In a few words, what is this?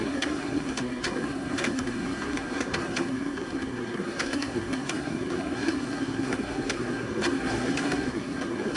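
truck engine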